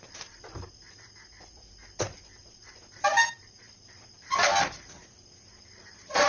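Domestic fowl calling: short loud honking calls, one after another about every second and a half, starting about three seconds in. A couple of sharp knocks come before them.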